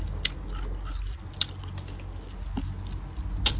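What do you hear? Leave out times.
Close-up of a person biting into and chewing crisp jujube fruits: irregular sharp crunches with wet chewing in between.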